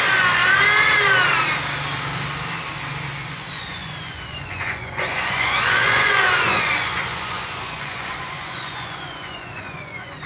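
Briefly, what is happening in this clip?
Corded handheld power tool worked on a wooden cabinet in four short bursts.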